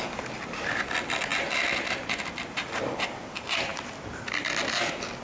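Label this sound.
carving gouge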